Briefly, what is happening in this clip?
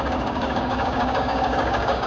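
Kubota RT140 single-cylinder diesel engine on a walk-behind tractor, running steadily with a rapid, even knock while it pulls a plough through dry soil.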